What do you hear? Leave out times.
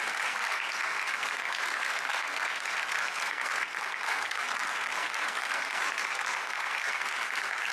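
Steady applause: many hands clapping in a dense, unbroken patter that starts suddenly and keeps an even level throughout.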